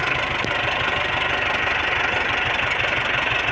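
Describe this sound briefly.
Massey Ferguson 385 tractor's four-cylinder diesel engine running steadily at low speed while it pulls a loaded trolley.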